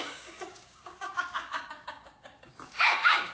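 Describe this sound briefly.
Chihuahua barking.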